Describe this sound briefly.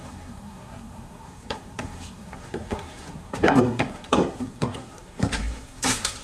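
Clicks and clunks of a Volkswagen Mk2 GTI door handle and latch being worked by hand, testing a newly fitted Porsche-script handle.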